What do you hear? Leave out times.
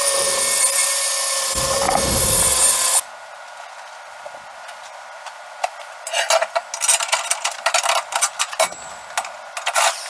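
Steel metalworking: scattered knocks.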